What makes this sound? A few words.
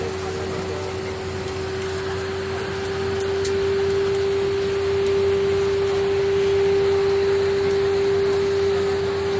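aircraft whine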